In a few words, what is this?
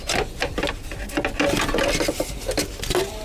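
hand tools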